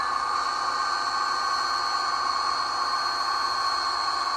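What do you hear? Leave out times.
Rapido HO-scale Amtrak F40PH model locomotives running past with their train: a steady mechanical whir with a thin high whine.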